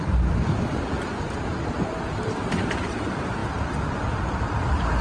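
City street noise: a steady rumble of traffic, swelling briefly about half a second in.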